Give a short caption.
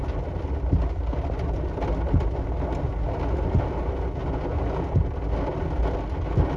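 Steady downpour of rain with dense pattering during a thunderstorm. A low rumble of thunder swells late on.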